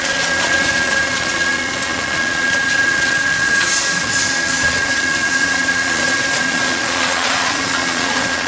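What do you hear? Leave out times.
McIntyre M20 can and metal baler running with a steady machine hum while it compresses a load of aluminium drink cans.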